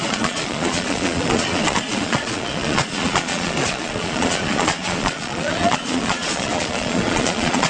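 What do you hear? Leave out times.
Passenger coaches of two express trains passing close by on adjacent tracks, steel wheels clattering steadily over the rail joints.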